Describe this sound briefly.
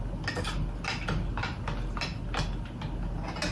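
Light kitchen handling at a counter: a run of irregular small clicks and taps.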